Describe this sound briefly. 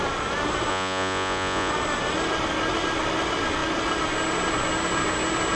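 Milwaukee cordless drill running steadily, its bit spinning in a metal can of ice cream mix packed in crushed ice and rock salt to churn it.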